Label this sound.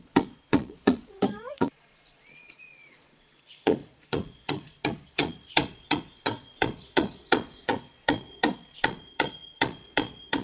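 hammer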